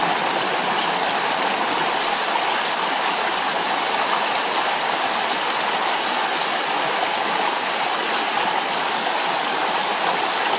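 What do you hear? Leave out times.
Steady rushing of a stream's flowing water, an even unbroken wash of sound with no distinct events.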